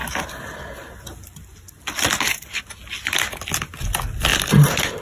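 Thin plastic zip bag of beads crinkling in short bursts as hands handle it and a strand of lava-stone beads, starting about one and a half seconds in. A brief low hum sounds near the end.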